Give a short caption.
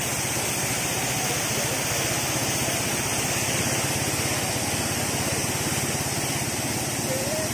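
Floodwater rushing across a road, a steady unbroken rushing noise. The river has overflowed after very heavy rain upstream.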